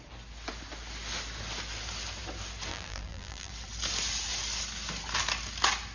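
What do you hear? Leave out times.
Plastic sheeting and bubble wrap being pulled off and crumpled by hand: irregular crinkling and rustling with scattered sharp crackles.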